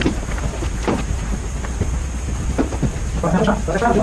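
Footsteps on a concrete tunnel floor: a few scattered steps, about a third of a second in, at about one second and around three seconds, over a low steady hum.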